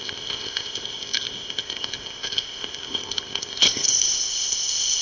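Hazelnut shells being cracked open by hand: scattered small clicks and crunches of shell, with one sharp loud crack just before four seconds in and a smaller one about a second later.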